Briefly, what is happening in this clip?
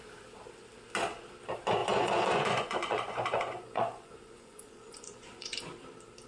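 A perforated metal skimmer scraping and clinking against a metal kadai as fried onions are lifted out of the oil. It comes in bursts.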